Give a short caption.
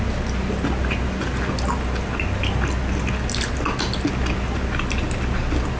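Close-miked eating sounds: a man chewing, with wet mouth noises and scattered short sharp clicks.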